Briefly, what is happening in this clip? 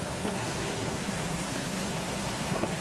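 Small engine-driven water pump running steadily, feeding water that rushes through a highbanker sluice box.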